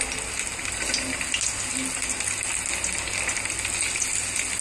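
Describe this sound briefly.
Flour-coated small whole fish frying in hot olive oil in a pan: a steady sizzle with frequent small crackles, slowly growing louder as more fish go into the oil.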